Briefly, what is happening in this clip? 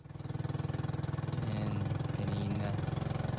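Pump boat's engine running steadily under way, a low drone over water and wind noise.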